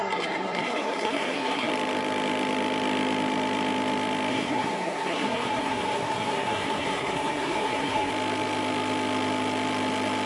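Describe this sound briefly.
Metal lathe running, with a hand-fed parting tool cutting into a spinning bar of leaded free-machining steel.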